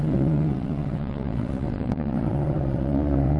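A lowered sedan's engine and exhaust as it pulls away slowly, revs rising gently a couple of times.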